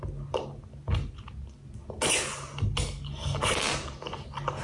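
Small plastic building bricks clicking and rattling as a hand rummages through a heap of them, a scatter of light clicks and rustles that is busiest from about one and a half to three and a half seconds in.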